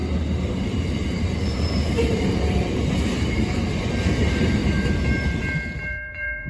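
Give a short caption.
Freight hopper wagons rolling past on the rails with a steady rumble and clatter. After a cut, a diesel locomotive's horn sounds in two blasts.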